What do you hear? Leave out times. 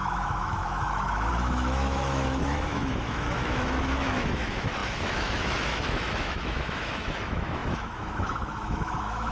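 Wind and road noise from riding at speed.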